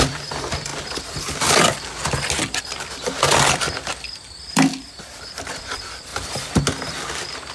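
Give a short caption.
Cardboard shipping box being cut open with a box cutter and its flaps pulled back.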